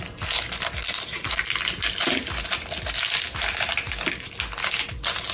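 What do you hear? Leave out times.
Foil booster-pack wrapper crinkling and being torn open, in a string of irregular sharp rustles.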